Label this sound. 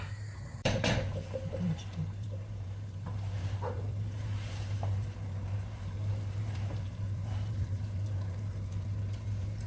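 cooking pot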